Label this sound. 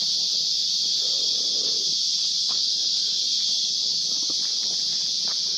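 cicada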